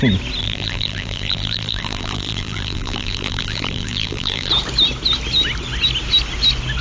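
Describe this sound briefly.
A flock of ducklings and goslings peeping continuously, many short high-pitched chirps overlapping.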